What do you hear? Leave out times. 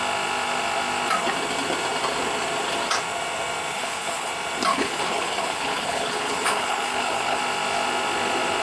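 Servo drive of a Gauge 0 model railway turnout slowly throwing the points.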